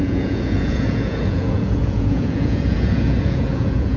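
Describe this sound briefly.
Double-stack intermodal freight cars rolling past close by: a steady rumble of steel wheels on rail.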